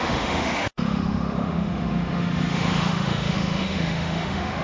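Motor vehicles passing on a roadside: engine hum and tyre noise, with a brief dropout about a second in. One vehicle's engine swells to its loudest about three seconds in, then fades near the end.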